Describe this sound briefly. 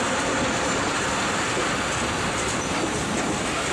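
Freight train of open steel coal wagons rolling past, a steady rumble and clatter of wagon wheels on the rails.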